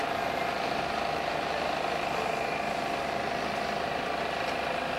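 Small four-wheel-drive jeep's engine running steadily as it tows a loaded trailer away.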